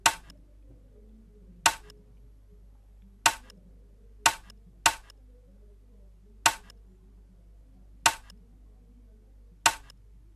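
Drum-kit stick sample played back by itself in a sparse, syncopated reggae pattern: single sharp clicks, nine in all, mostly evenly spaced with a few quicker pairs.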